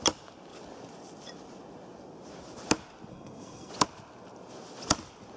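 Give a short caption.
Hatchet chopping a fallen birch branch.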